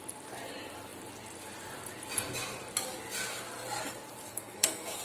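A metal spatula stirs thick kadi in a metal kadhai, scraping through it and knocking sharply against the pan a few times in the second half, over a faint steady hiss.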